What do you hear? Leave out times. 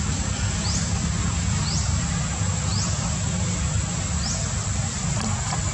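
Outdoor tree-canopy ambience.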